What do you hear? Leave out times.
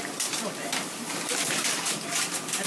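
Paper surgical drapes and plastic drape material crinkling and rustling in many short crackles as gloved hands handle them, with faint voices murmuring in the room.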